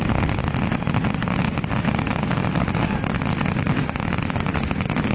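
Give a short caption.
Fireworks finale: a continuous barrage of aerial shell bursts, heard as a steady low rumble full of dense crackling.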